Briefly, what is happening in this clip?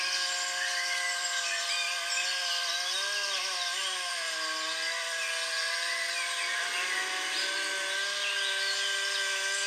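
Small motor running steadily with a buzzing whine whose pitch wavers up and down, driving a chainsaw-shaped automaton.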